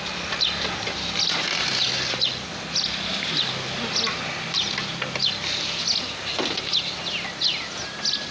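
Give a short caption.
Hand-milking a cow.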